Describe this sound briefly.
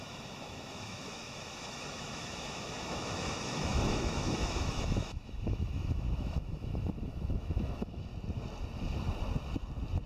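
Atlantic surf breaking and washing over rocky intertidal ledges.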